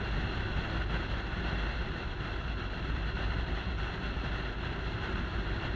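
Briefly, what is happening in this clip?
Steady wind and road noise picked up by a roof-mounted camera on a vehicle cruising at highway speed.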